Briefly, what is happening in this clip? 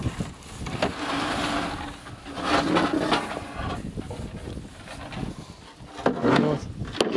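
Indistinct men's voices in short bursts, with occasional knocks and scrapes of corrugated asbestos-cement roofing sheets being unloaded and laid down on grass.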